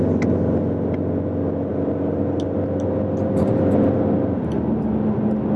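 Inside the cabin of a 2015 Ford Mustang EcoBoost at highway speed: the 2.3-litre turbocharged four-cylinder hums steadily under tyre and road noise, with a few faint ticks.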